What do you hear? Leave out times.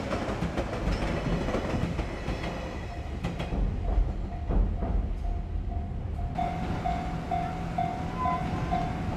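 Electric train passing on rails, with wheels clicking steadily over rail joints.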